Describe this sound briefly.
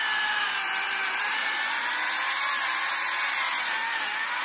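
Chainsaw running continuously while cutting through a thick tree trunk into rounds. Its pitch wavers up and down as the chain bites into the wood and eases off.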